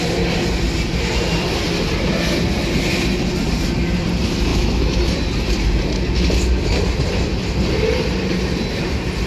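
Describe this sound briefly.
Loud, steady rumble of a freight train's covered hopper cars rolling past on steel wheels, with irregular clacking as the wheels cross rail joints.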